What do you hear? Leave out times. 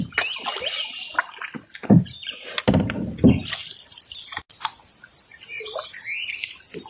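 Canoe paddling: a plastic paddle blade dipping and pulling through slow river water at irregular intervals, with splashes and drips.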